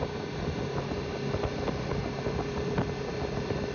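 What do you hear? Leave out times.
Yamaha outboard motor running steadily at speed as the boat planes, over the rush of the wake and water against the hull.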